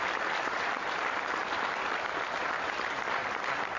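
An audience applauding steadily, a dense patter of many hands clapping that tails off near the end.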